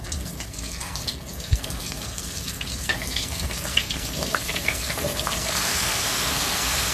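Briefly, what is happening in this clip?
Chicken pieces deep-frying in a pot of hot oil.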